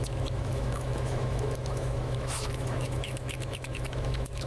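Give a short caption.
Close-miked biting and eating of a coated ice cream bar: crisp crunches, wet mouth clicks and smacking.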